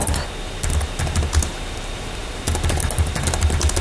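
Typing on a computer keyboard: quick runs of key clicks, with a sparser stretch in the middle before a final burst of keystrokes.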